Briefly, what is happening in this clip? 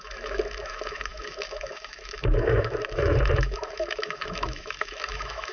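Water sloshing and gurgling in irregular splashes.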